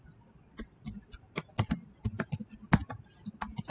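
Keys of a calculator being pressed: a quick, irregular run of sharp clicks starting about a second in.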